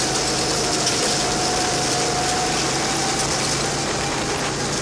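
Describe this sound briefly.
Go-kart engine running loud and close at high revs as the kart is driven round the track, over a heavy rush of noise.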